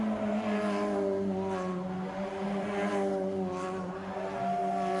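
Rally car engine held at high revs in a steady note while the car spins donuts, its tyres spinning and smoking on the tarmac.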